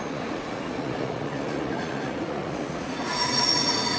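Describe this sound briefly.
Double-deck electric train rolling over curved points and track.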